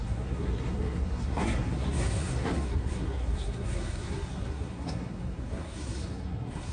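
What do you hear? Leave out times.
R33/R36 'Redbird' subway cars pulling into an elevated station: a steady low rumble of wheels and running gear on the rails.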